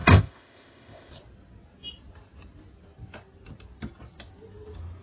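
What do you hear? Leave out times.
Hand tools knocking and tapping on a metal plate at a workbench.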